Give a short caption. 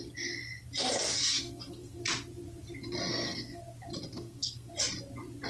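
A man chewing a bite of pizza: faint, soft mouth sounds.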